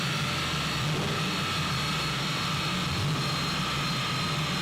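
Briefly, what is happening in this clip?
BMW E46 M3's S54 3.2-litre straight-six making a full-throttle power run on a chassis dyno.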